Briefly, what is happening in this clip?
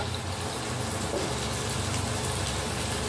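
Beef, onion and ginger frying with a steady sizzle in a nonstick wok while a metal spoon stirs them, over a steady low hum.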